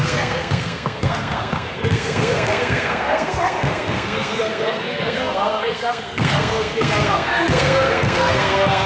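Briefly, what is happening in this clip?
Several young people talking and calling out in a large echoing sports hall, with balls bouncing on the hard court floor.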